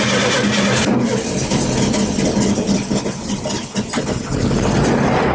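A car engine running loudly and steadily, with a sharp click about a second in.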